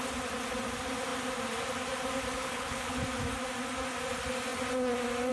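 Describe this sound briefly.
Many honeybees buzzing close by in a steady drone, a low hum with several overtones.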